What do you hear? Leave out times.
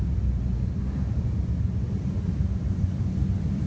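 CSX freight train's cars rolling past directly below, a steady low rumble of steel wheels on the rails.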